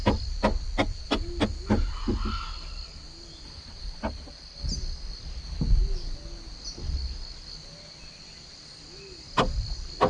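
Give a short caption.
Steady high-pitched drone of forest insects, crickets or similar, overlaid by bursts of sharp knocks and thumps.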